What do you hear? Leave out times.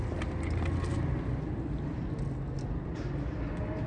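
Dishes being rinsed under a running hose: a steady low rush of water with sharp clinks of crockery and a metal bowl.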